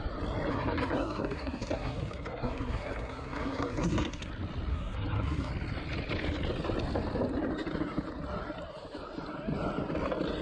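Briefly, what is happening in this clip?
Electric mountain bike riding down a rough, rooty trail: tyres rolling and scraping over the ground, with steady rattling and many small knocks from the bike.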